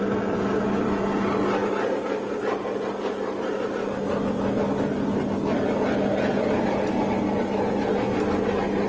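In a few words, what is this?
heat tool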